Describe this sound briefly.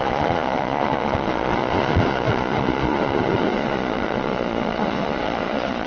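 NJ Transit commuter train led by an ALP-45DP locomotive running through a station at speed.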